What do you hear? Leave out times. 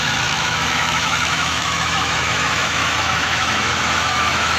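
Diesel farm tractor engines running steadily under load as the tractors churn their rear wheels through loose sand.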